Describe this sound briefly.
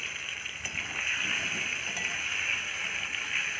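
Cut potato pieces sizzling steadily as they fry in hot oil in a kadai.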